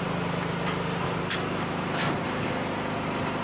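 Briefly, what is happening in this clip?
Steady mechanical hum, with a few light knocks and clinks as an urn and its lid are handled on a steel table.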